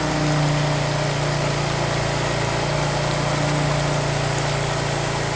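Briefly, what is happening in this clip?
A steady rushing hiss like running water.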